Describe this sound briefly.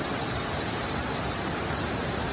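Flowing river water, a steady even rush without breaks.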